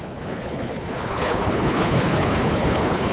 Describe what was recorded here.
At the beach, Sound of the waves, Near the waves, Zoom H2n MS+XY